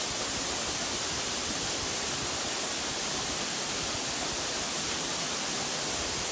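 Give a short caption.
Steady hiss and rush of a small waterfall pouring into a pool, a constant wash of falling water.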